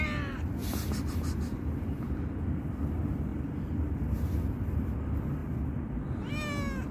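Tuxedo cat meowing twice: one short meow right at the start and a second, falling meow near the end, over a steady low rumble.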